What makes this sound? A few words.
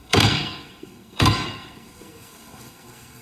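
ceremonial staff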